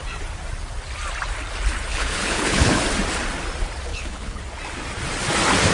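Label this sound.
ocean waves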